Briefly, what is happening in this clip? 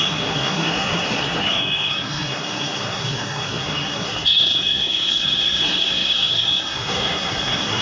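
Street traffic on flooded roads: motorcycle, car and bus engines running over a steady wash of traffic and water noise.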